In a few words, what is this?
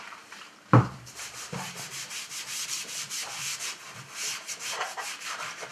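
rag rubbing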